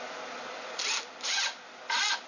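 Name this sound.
impact driver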